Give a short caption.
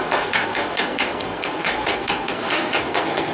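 Hands massaging a man's head: fingers rubbing through the hair.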